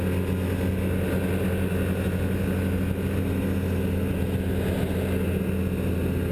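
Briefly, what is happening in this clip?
Snowmobile engine running steadily at cruising speed.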